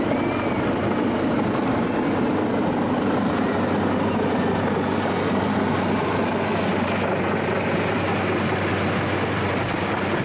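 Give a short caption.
Helicopter coming in to land, its rotors and engines running loudly.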